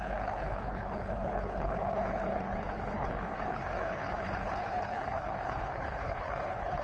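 Ford 6.0-litre Power Stroke V8 turbo diesel idling steadily, heard close to the truck.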